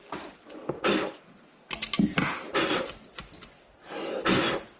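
Scattered knocks and scrapes of hand work on a BBS LM split-rim bolt: a rubber mallet tapping the bolt to break its Loctite so it can be worked loose by hand.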